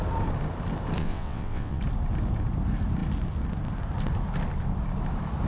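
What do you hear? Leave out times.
Road traffic noise and wind rushing over the microphone of a moving bicycle.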